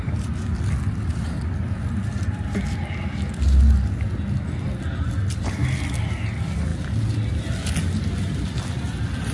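Outdoor background: a steady low rumble, with one brief low thump about three and a half seconds in and faint scattered clicks.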